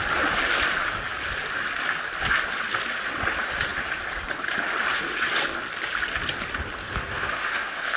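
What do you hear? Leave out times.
Water splashing and churning as young African elephants swim and roll in a waterhole. A steady sloshing runs throughout.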